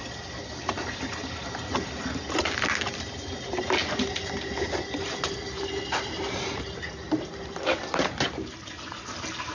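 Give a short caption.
Coolant being poured from plastic gallon jugs into a bus's cooling system, liquid running in steadily, with scattered clicks and knocks from handling the plastic jugs.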